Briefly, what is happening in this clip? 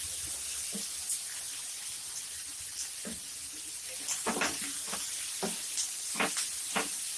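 Sliced onions sizzling in hot oil in a non-stick pan while a spatula stirs them.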